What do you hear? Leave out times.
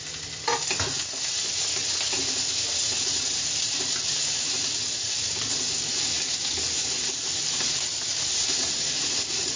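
Chopped onion, capsicum and spring onion sizzling in oil in an iron kadhai, stirred and tossed with a wooden spatula.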